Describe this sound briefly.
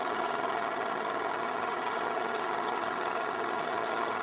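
Home-movie film projector running steadily, its motor and mechanism making an even, unchanging hum.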